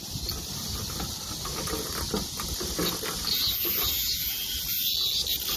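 Cicadas buzzing in a steady, high, hissing chorus that swells louder about three seconds in, over a low rumble with a few soft knocks.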